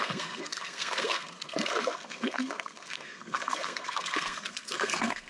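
A hooked fish thrashing at the surface as it is brought to hand beside a float tube: irregular splashes and drips of water, with one sharp splash about four and a half seconds in.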